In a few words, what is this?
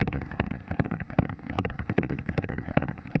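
treadmill footsteps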